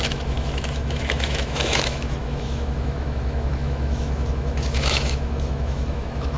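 Tissue paper rustling and crinkling in several short bursts as hands dig through the wrapping in a shoe box, over a steady low hum.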